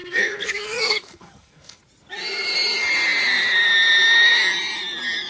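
Warthog squealing in distress while a lioness holds it down. Short harsh squeals come first, then after a brief lull one long high-pitched squeal of about three and a half seconds.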